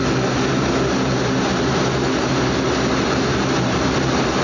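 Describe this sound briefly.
Steady drone of a Dash 8 Q400's two Pratt & Whitney PW150A turboprops and propellers, heard from inside the cabin while taxiing, with a hum of several steady low tones.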